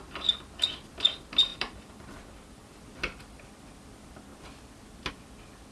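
Small screwdriver turning a terminal screw on a current shunt resistor to clamp a jumper wire: a quick run of about six sharp clicks about half a second in, then a few single clicks spaced well apart.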